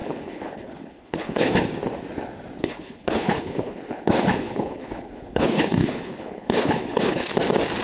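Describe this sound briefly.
Consumer firework barrage firing.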